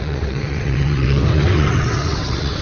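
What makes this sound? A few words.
jet airliner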